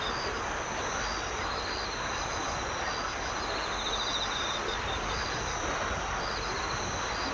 Yeoeui-cheon Stream, Cricket Chirping
여의천 물살, 풀벌레
서울, 대한민국, 24 September 2019, ~17:00